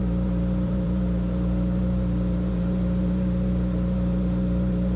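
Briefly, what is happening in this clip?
Electric chain grinder's motor running at a steady hum as a 3/4-pitch harvester saw chain is sharpened on its grinding wheel.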